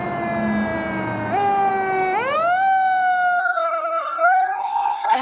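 Fire engine siren wailing: its pitch sinks slowly, then winds up and coasts back down twice. A lower steady tone joins near the end.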